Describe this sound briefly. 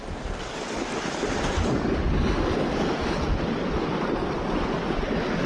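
Sea surf washing against shoreline rocks, with wind gusting over the microphone, a steady rushing noise heaviest in the low rumble.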